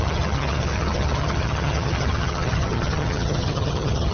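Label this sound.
tractor engine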